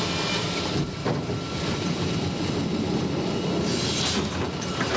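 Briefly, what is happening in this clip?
Sawmill head rig running.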